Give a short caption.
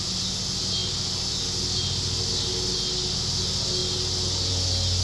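Steady high-pitched insect chorus in the evening.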